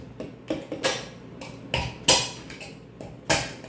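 Kitchen knife tip stabbed repeatedly into an open aluminium beer can standing on a countertop: about five sharp, irregularly spaced knocks as holes are punched in the can.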